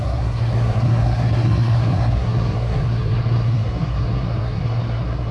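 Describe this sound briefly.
NJ Transit PL42AC diesel locomotive's engine running with a steady low drone as the train moves away, slowly fading.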